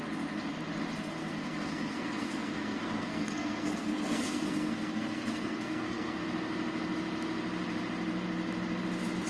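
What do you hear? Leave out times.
Scania N113 city bus heard from inside the passenger cabin while under way: the engine runs with a steady drone.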